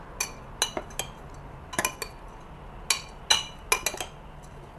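Metal spoon stirring milk-moistened rolled oats in a glass coffee server, clinking against the glass about nine times at irregular intervals.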